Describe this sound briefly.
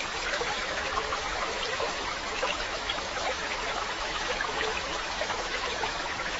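A steady, even hiss with faint crackling, like running water.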